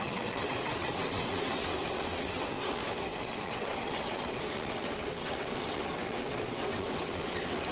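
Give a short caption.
A 489-series electric train passing.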